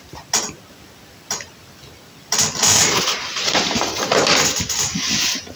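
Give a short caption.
Sheets of paper rustling and being shuffled by hand, with a few light clicks and taps.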